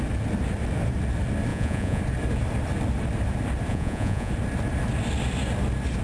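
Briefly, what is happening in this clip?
Steady low rumble of a passenger train running at speed, heard from inside the carriage.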